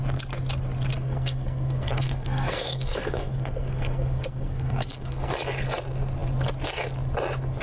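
Close-miked eating sounds: a person biting, tearing and chewing sticky braised meat off the bone, with many short wet clicks and smacks. A steady low hum runs underneath.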